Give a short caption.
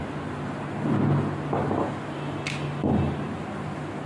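Rolling pin knocking and rolling on a stone countertop as samosa dough is rolled out: several knocks.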